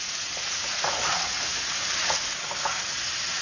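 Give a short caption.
Baby potatoes sizzling steadily in coconut oil in a skillet, stirred with a wooden spatula, with a few soft scrapes and knocks as it moves them around the pan.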